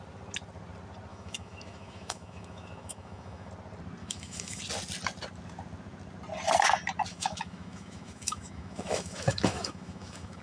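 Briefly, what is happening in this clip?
Small open twig fire crackling faintly, with scattered sharp snaps.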